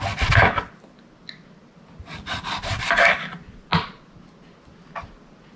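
Kitchen knife slicing a cucumber into rounds on a wooden cutting board: short runs of quick cutting strokes, with the blade knocking on the board, one sharp knock standing out about three and a half seconds in.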